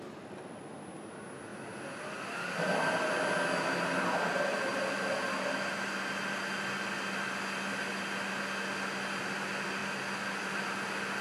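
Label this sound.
CNC router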